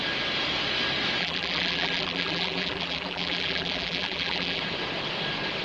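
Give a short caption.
Machinery in the engine room of a very large crude oil tanker running: steady, loud mechanical noise with a thin, high whine held constant through it.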